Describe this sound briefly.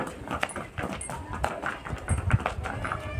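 Water buffaloes walking past on brick paving: short knocks and clicks throughout.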